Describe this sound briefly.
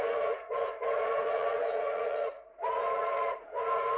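Steam locomotive chime whistle sounding a chord of several notes at once, blown in a series of blasts: several long ones.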